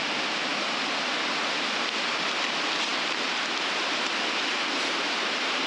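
Rain falling on the roof, heard from inside the garage as a steady, loud hiss.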